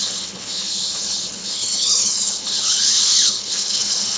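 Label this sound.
servo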